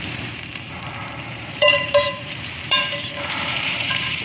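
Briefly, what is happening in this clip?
Mycoprotein cubes, peas and carrot ribbons frying in olive oil in a stainless steel sauté pan.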